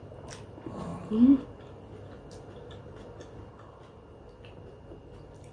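Eating sounds: a metal spoon scooping soup from a ceramic bowl with a few faint clicks, and mouth sounds of eating. A brief vocal sound comes about a second in, and is the loudest thing heard.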